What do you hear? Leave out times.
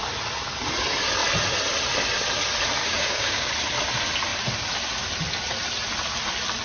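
Whole fish frying in hot oil: a steady sizzle.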